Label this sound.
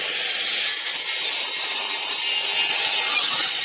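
mitre saw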